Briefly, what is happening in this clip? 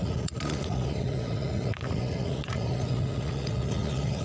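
Steady hum of a Dongfeng-type engine driving a gold-mining suction pump, with irregular sharp knocks from a rock hammer striking river stones.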